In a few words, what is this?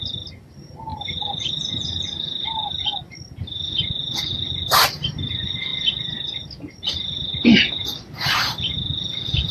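cricket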